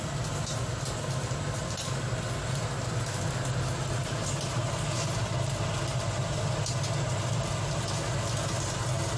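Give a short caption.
Whole fish grilling on a wire rack over a gas stove burner.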